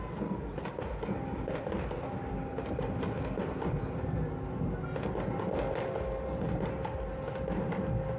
Lisbon, Portugal - Countdown to new year 2016, Lisbon
Sounds of the neighbourhood, countdown to new year 2016 and fireworks.